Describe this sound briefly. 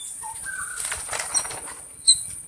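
Birds and palm squirrels feeding on a lawn.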